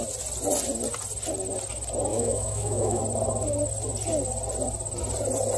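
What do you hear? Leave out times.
Crickets trilling steadily.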